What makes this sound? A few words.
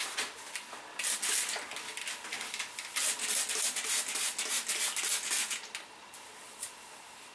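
spray bottle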